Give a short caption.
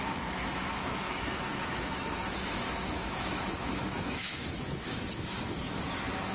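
Freight train rolling past close by on a downgrade: steady noise of steel wheels on the rails as the cars go by.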